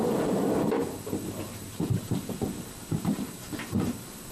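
Sharp clicks of pool balls striking, one about a second in and another near the end, with a few dull low knocks between them.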